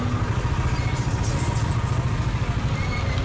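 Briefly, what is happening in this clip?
Royal Enfield motorcycle running steadily on the move, a dense low rumble.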